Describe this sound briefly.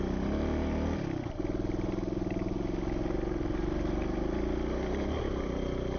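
Single-cylinder four-stroke dual-sport motorcycle engine running steadily under load, pulling up a steepening off-road trail.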